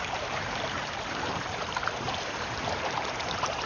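Creek water flowing steadily, an even rush with no breaks.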